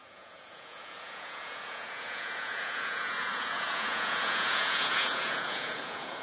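Radio-controlled model jet on its takeoff roll, its jet engine giving a steady rushing noise. The noise swells as the jet runs past, is loudest about four and a half seconds in, then fades as it moves away.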